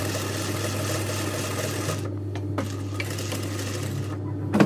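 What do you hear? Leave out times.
Industrial sewing machine stitching a straight trouser-leg seam in runs.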